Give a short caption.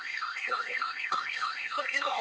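Car alarm sounding.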